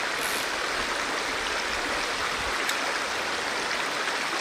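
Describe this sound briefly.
Shallow rocky stream flowing steadily over stones, an even rushing of water.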